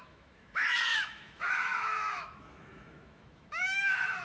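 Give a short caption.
Domestic cats yowling in an aggressive face-off.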